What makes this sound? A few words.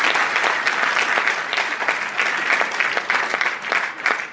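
applause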